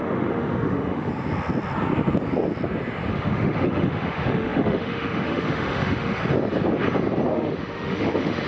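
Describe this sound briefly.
Twin-engine Airbus A330-300 airliner on final approach with gear down, passing low overhead.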